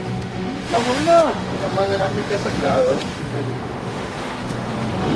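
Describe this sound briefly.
A boat's engine running with a steady low hum under wind and water noise.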